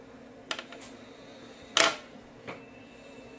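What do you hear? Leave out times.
A few short computer-mouse clicks.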